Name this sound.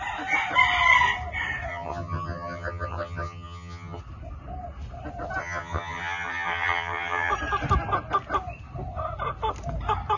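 chicken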